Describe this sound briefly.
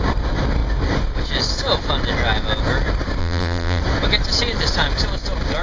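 Steady road and engine noise inside a moving car's cabin at highway speed, a continuous deep rumble.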